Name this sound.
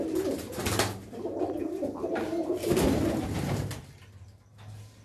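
pigeon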